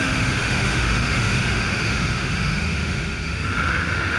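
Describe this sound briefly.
Motorcycle engine running at a steady cruise on the road.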